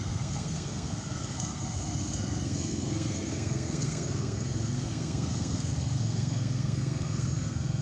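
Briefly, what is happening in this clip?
Steady low rumble of motor vehicle traffic outdoors.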